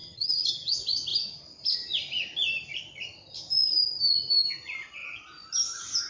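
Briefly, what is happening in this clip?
Birds chirping and singing in quick, busy phrases of high trills.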